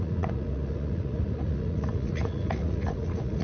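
A few faint, scattered clicks of a screwdriver and metal parts on a small chainsaw carburetor being handled, over a steady low hum.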